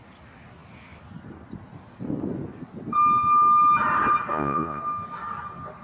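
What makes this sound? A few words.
warning siren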